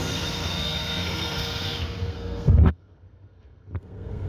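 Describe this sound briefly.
Toilet in a Long Island Rail Road M7 railcar restroom flushing.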